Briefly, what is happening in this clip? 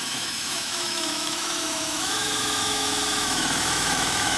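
DeWalt cordless drill turning a 2-inch hole saw through a plywood cabinet panel.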